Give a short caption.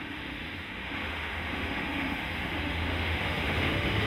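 Tracked snow carrier driving past through snow.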